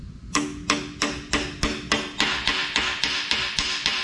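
Ball-peen hammer tapping a new Woodruff key into the keyway of a Mitsubishi 4G64 crankshaft snout: a quick, even run of light metallic taps, about three a second, starting about half a second in. A ringing hangs between the later taps.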